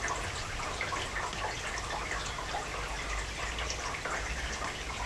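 Light rain dripping and pattering: many small irregular drops, over a faint low rumble.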